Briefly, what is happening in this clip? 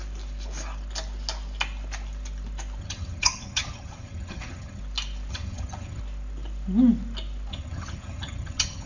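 Close-up wet chewing and mouth clicks of someone eating spicy braised baby octopus, with scattered sharp clicks over a steady low hum.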